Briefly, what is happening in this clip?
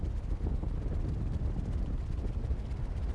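Wind buffeting a parachutist's camera microphone during descent: a loud, steady low rush that swells and eases.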